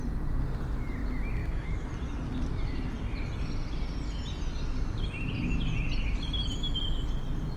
inside the pool, mariborski otok - with umbrella, rain stops
grey clouds feel heavy ... slowly passing above the old trees; lowered veils had stuck inside the naked crowns
Mariborski otok - površinsko geomorfološki in botanični naravni spomenik, Kamnica, Slovenia